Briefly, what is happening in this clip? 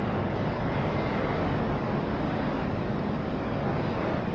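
Steady rushing noise of the diving venue's background ambience.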